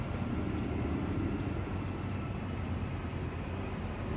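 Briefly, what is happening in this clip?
Motor vehicle engine running with road and traffic noise.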